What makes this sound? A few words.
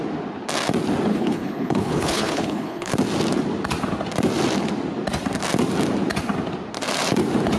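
fireworks battery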